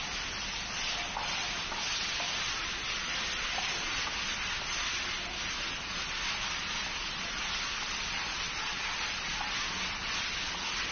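A chalkboard eraser rubbing back and forth across a chalkboard, wiping off chalk writing: a steady, hissy scrubbing that goes on throughout.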